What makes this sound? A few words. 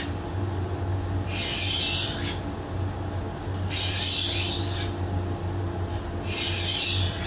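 knife sharpening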